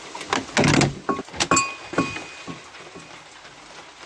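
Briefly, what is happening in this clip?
An old wooden door being worked open.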